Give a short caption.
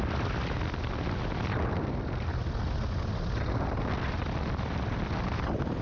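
A Baby Ace light aircraft's piston engine and propeller run steadily as it taxis. The sound is a loud, constant rough rumble, with wind buffeting the microphone.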